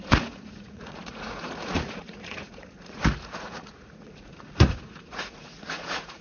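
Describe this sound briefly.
Pop-up ice-fishing shelter being opened: fabric rustling and flapping, with several sharp snaps as the frame pops into shape.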